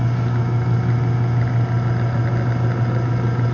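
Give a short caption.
Rocket R58 espresso machine's rotary pump running with a steady low hum while it pushes water through the puck during an espresso extraction.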